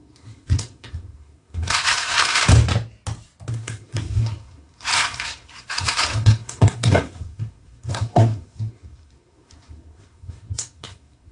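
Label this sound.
puzzle cube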